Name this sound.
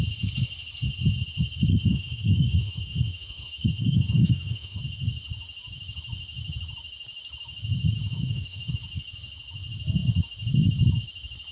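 insects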